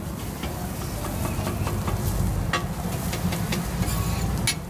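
Ramly burger patties sizzling on a flat-top griddle: a steady frying hiss, with two sharp clicks, one about halfway through and one near the end.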